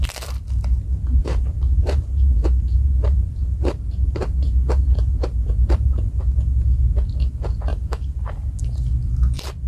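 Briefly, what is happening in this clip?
Close-miked eating: dense crunching, biting and chewing of crispy food eaten by hand, such as fried rice, a krupuk cracker and a cucumber slice, with many sharp crunches. A steady low hum sits underneath.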